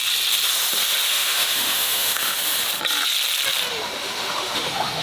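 Chopped garlic and then shrimp sizzling in hot oil in a wok: a loud, steady sizzle that starts and stops abruptly, strongest from about half a second to nearly three seconds in.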